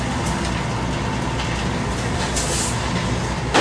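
Handheld garment steamer running steadily as it is held against the fabric, a low even hum.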